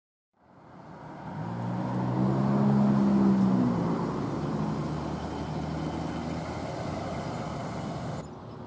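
Street traffic, with a motor vehicle's engine hum building to its loudest about two and a half seconds in and then easing off. The sound drops abruptly to quieter background traffic near the end.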